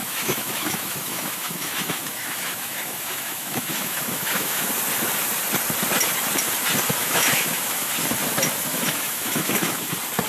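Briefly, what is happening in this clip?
Garden sprinkler spraying water onto a wet trampoline mat.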